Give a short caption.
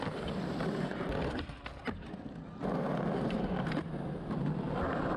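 Skateboard wheels rolling on smooth pavement, broken several times by the sharp clack of the tail popping and the board landing during tricks.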